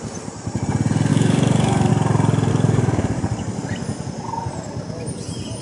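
An engine passing by, swelling up about a second in and fading away over two and a half seconds. A faint short chirp follows later.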